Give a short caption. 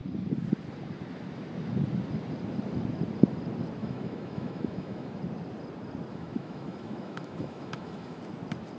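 A football being juggled, a series of irregular soft kicks and taps against a steady low rumble of outdoor noise.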